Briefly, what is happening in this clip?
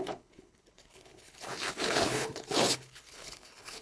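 Protective plastic film being peeled off a new clear plastic Samsung refrigerator freezer drawer: the film tears and crinkles as it comes away in about three long pulls, with short pauses between them.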